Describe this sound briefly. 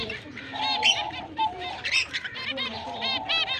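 Zebra finches calling over one another: a busy run of short, nasal, beeping notes.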